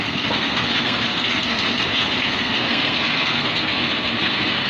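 Coloured pencil rubbing back and forth on paper, a steady scratchy noise as the wing of a drawing is coloured in.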